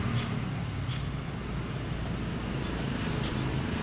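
Steady rumble of road traffic, with a few faint light clicks.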